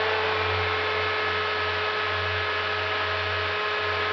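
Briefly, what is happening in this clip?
Electric brushless outrunner motor and propeller of a Bixler 3 RC plane running in flight, giving a steady whine with small pitch shifts, over a fluttering low rush of wind.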